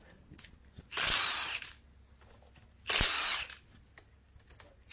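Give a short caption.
Milwaukee Fuel cordless impact wrench with a 10 mm 12-point Sunex impact socket, hammering off connecting-rod nuts in six short bursts.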